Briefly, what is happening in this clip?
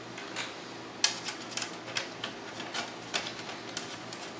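Irregular light clicks and taps as the top cover of a Popcorn Hour media player is fitted and its thumb screws are turned by hand, in small clusters.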